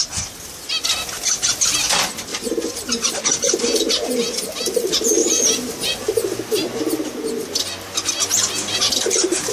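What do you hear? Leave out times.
A mixed aviary of small finches and canaries (Gouldian finches, society finches, zebra finches) chirping and calling continuously, with wing flutters.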